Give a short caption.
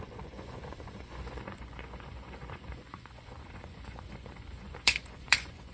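Pot of fish cake soup at a rolling boil, bubbling steadily.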